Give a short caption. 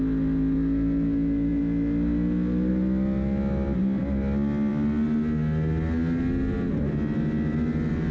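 Onboard sound of a sport motorcycle engine at track speed. Its note climbs under acceleration and drops back for gear changes and corners, several times over.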